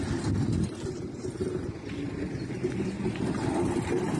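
Light tanker truck's diesel engine running through a custom modified exhaust pipe as the truck drives slowly past, a low pulsing rumble. It surges louder just under a second in, eases off, then builds again.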